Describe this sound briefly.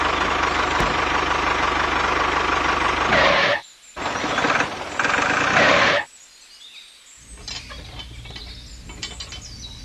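Light clicks and taps of small metal parts as a miniature cultivator is fitted by hand to a toy tractor's hitch springs and bolts, over a low steady hum.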